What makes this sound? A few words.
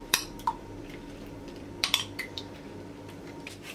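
pastry brush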